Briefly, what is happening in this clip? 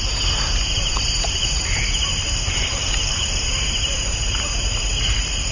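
Steady chorus of crickets and other night insects: a continuous high trilling that does not let up.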